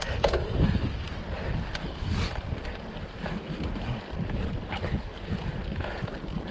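Wind rumbling on the microphone of a cyclist riding along a trail, with a few scattered sharp clicks and knocks.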